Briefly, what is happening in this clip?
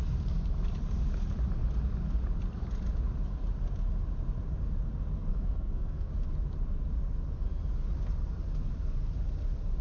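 Car driving: a steady low rumble of engine and road noise.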